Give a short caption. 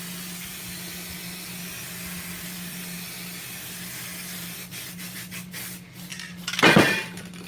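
A faint steady hum.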